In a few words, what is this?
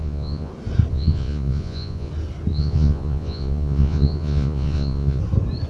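clay scraping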